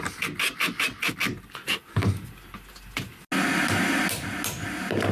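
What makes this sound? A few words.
power tools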